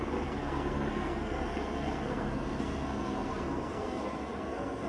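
A motor vehicle engine running steadily: a low hum with a few constant low tones over a noisy background.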